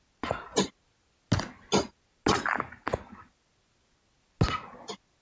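About seven short, faint clicks and breathy noises close to the microphone, with dead silence between them.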